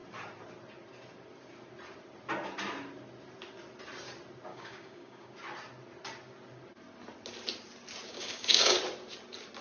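Intermittent clinks and knocks of cabinet parts and hardware being handled during assembly: a handful of short taps spread through, with one louder clatter near the end.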